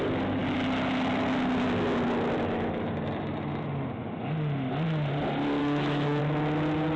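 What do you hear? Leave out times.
Vintage race car engines passing close by one after another, each engine note rising and falling in pitch as the car approaches and goes past.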